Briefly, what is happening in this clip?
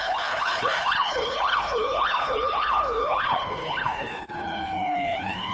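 Fire engine sirens, several at once: long wails gliding up and down.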